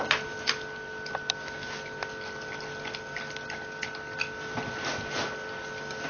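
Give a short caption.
A dog eating from a stainless steel bowl: scattered sharp clicks and crunches of chewing and of the bowl.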